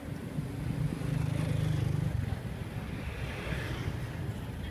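Street traffic noise, with a motor vehicle's engine rumble swelling and fading as it passes, loudest about two seconds in.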